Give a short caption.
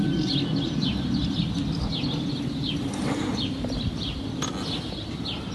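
Outdoor ambience.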